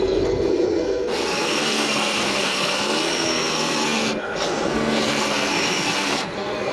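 Whine of the small electric motors of a radio-controlled model wheel loader working its bucket, shifting in pitch as it runs. It stops briefly near the middle and starts again. A steady low drone comes before it.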